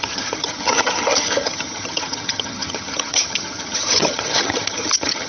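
Handling noise of a camera being set down and positioned: scattered clicks and light knocks, the sharpest about three and a half seconds in and another just after five.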